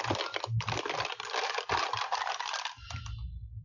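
Hard clear plastic capsule cases clattering and clicking against one another as a hand stirs through a pile of them, stopping after about three seconds.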